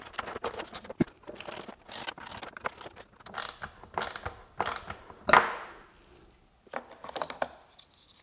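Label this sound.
drill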